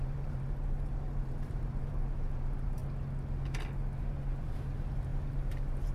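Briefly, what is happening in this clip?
Small boat's outboard motor idling, a steady low hum over a low rumble.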